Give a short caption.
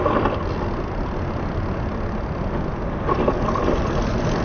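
Steady street noise from a Citi Bike riding through city traffic: road and tyre rumble with the hum of passing vehicles and a light rattle.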